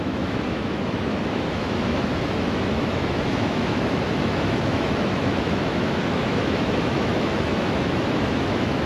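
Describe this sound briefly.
Pacific Ocean surf breaking and washing over rocks at the foot of a seawall: a steady rushing wash.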